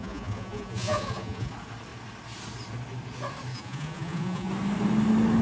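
Recycling garbage truck's diesel engine running at idle, with a brief hiss of air about a second in; from about four seconds the engine speeds up, its note rising steadily and getting louder.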